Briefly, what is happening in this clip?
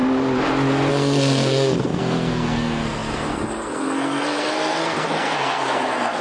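Porsche 911 GT2 RS's twin-turbo flat-six at full throttle. Its pitch climbs steadily through each gear and drops at every upshift.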